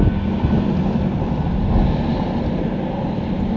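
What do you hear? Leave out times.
Wind rumbling on the microphone over a steady low engine hum.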